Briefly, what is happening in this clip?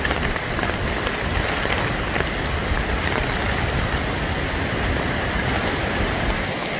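Rain falling, with scattered drops ticking close by over an even hiss.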